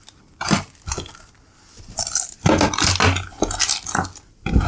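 Packaging being handled while unboxing: crinkling and rustling in short irregular crackles, a few scattered ones at first and then a denser run from about halfway.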